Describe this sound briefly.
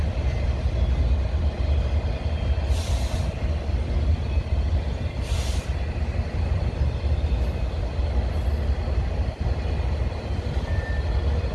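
Union Pacific manifest freight train's autorack and covered hopper cars rolling past, a steady deep rumble of wheels on rail.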